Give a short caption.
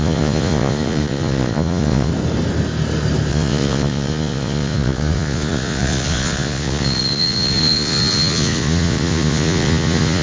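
Motorcycle engine running under way in traffic, with wind on the microphone.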